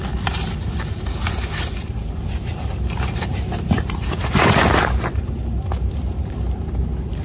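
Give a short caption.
Corn being harvested by hand: ears snapped and torn off the stalks, with dry leaves and husks rustling.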